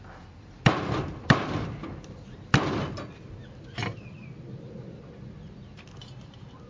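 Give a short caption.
Irregular knocks and clinks of a steel cleaver on a thick round wooden chopping block and against steel bowls.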